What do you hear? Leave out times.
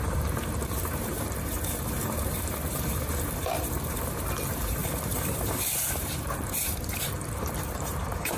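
Pot of fish soup simmering: a steady low bubbling.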